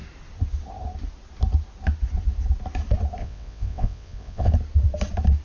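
Handling noise from a camera being moved and repositioned by hand: irregular low bumps and rumble with a few sharp clicks, the loudest knock near the end.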